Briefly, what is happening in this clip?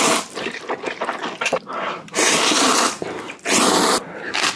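A man slurping ramen noodles from a bowl of spicy broth.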